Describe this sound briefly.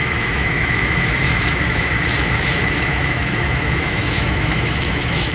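Pot of water at a rolling boil on a gas stove: steady bubbling and crackling, with a faint steady high tone underneath.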